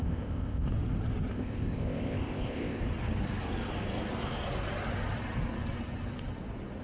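A motor vehicle passing on the road, building to its loudest about four and a half seconds in and then fading, over a steady low traffic rumble.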